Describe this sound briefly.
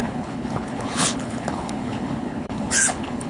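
Small dog lapping from a ceramic mug: scattered short wet clicks.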